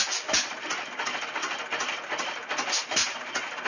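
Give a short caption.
1913 Victoria stationary engine running.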